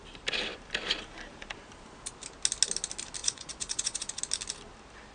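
Fast metallic clicking, about ten clicks a second for some two seconds, that stops abruptly: a hand turning the metal brace tube between an RC crawler's chassis rails on its threaded rod. It follows two short handling rustles about half a second in.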